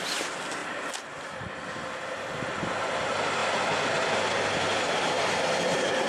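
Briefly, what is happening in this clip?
Train passing through a station.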